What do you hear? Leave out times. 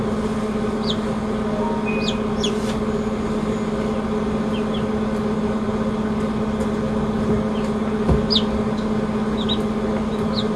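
Newly hatched chicks peeping in short, scattered high chirps inside an incubator.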